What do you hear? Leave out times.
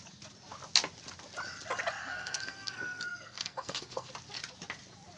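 A flock of chickens clucking and calling while they feed, with several longer falling calls. Short sharp taps of beaks pecking feed from the trough are scattered throughout.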